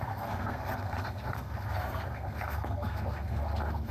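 Black bubble-wrap plastic mailer crinkling and rustling as it is pulled open by hand, with scattered sharp crackles over a steady low hum.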